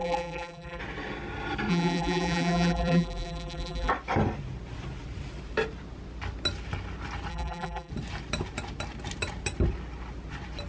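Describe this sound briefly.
A knife scraping chopped chives and enoki mushrooms off a wooden cutting board into a glass bowl.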